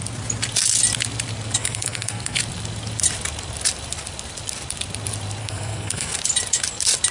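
Grey squirrel rummaging in a tray of birdseed and eating: irregular sharp clicks and short rustles of seeds being moved, picked up and nibbled against the plastic tray.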